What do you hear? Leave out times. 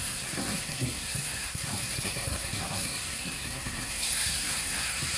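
Steam locomotive working, its exhaust beats over a steady hiss of steam.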